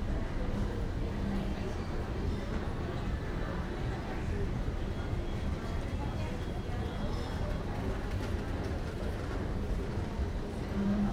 Customers and employees of department store De Bijenkorf.
Recorded as part of The Hague Sound City for State-X/Newforms 2010.
The Hague, The Netherlands